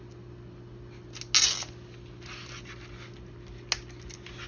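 Tight plastic sausage packaging crinkling and tearing as it is cut and pulled open with a knife and fingers. The loudest rustle comes about one and a half seconds in, and there is a sharp click near the end, over a faint steady hum.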